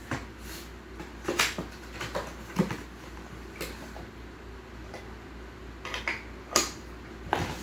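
A small cardboard box being opened and unpacked by hand, with the food chopper parts inside knocking about. Scattered taps, knocks and scrapes, the sharpest near two and a half seconds in and again near the end.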